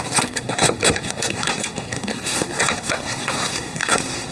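Cardstock box being handled close to the microphone: irregular sharp clicks and light scrapes as fingers grip and move the paper.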